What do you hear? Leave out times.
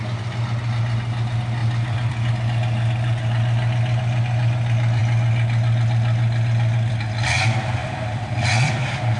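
1971 GMC 1500 pickup's engine idling steadily, with short blips of the throttle.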